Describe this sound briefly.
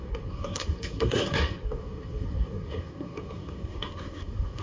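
Scattered sharp clicks and knocks of equipment being handled, two of them louder than the rest.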